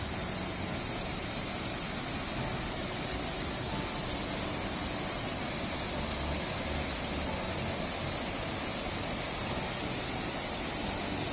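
Rushing water, a steady, unbroken hiss of a fast stream or waterfall.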